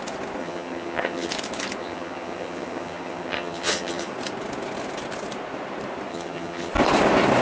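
Glass spice jars and their lids knocking lightly a few times as they are handled, then a sudden steady rubbing, scraping noise lasting about a second and a half near the end that stops abruptly.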